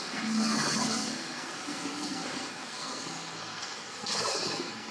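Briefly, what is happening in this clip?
Water rushing and splashing as a Honda Fit hatchback rolls out across wet pavement, with several louder surges of splashing noise over a steady background.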